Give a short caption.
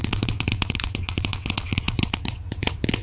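Fingers and a small handheld tool scratching and tapping on a foam-covered microphone close up, making a dense, fast crackle of clicks.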